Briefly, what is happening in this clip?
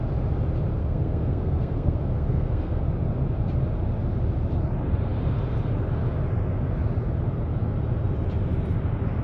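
Low, steady rumble of a large container ship's engine and propeller as the ship passes close by.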